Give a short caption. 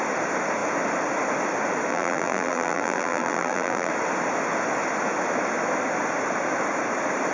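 Rushing water of a rocky cloud-forest stream and waterfall: a steady, even wash of falling and tumbling water with no break or change.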